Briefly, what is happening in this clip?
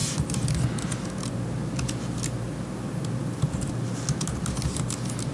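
Typing on a computer keyboard: faint, irregular runs of keystrokes as terminal commands are entered.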